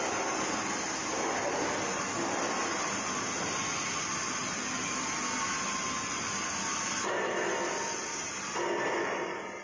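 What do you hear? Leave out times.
Gantry drilling machine running steadily as its spindles drill steel plate under coolant spray, a continuous high-pitched whine over a broad machine-shop noise.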